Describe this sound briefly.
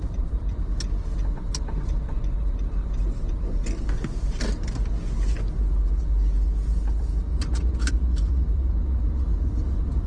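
Car driving on the road: a steady, loud low rumble of engine and tyres, with a few scattered light clicks and ticks.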